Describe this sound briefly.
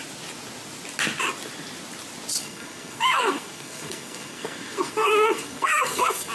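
Young puppies whimpering and squeaking in a few short, high-pitched, wavering cries.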